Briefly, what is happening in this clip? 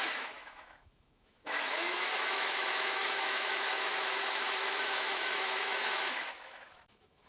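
Makita electric chainsaw cutting wood in four runs, its motor whining at a steady pitch. It starts and stops abruptly, with short quiet gaps and no idling between runs.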